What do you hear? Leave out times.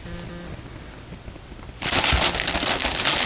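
Glossy Christmas wrapping paper crinkling and rustling as a kitten moves about underneath it.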